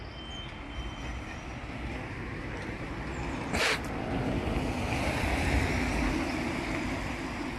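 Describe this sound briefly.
Road traffic passing now and then, in slow swells of vehicle noise over a steady low rumble.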